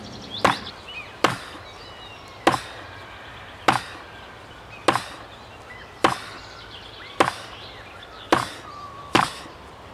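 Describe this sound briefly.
Fist strikes on a portable wooden makiwara striking board strapped to a tree.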